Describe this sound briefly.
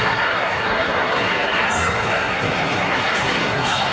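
Gymnasium sound of a basketball game in progress: echoing crowd chatter and players' voices, with a basketball being dribbled on the hardwood.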